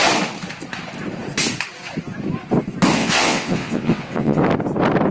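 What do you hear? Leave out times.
Gunfire from an AR-15 in 5.56/.223 with a 14.5-inch BCM upper and a Battlecomp compensator, fired as single shots.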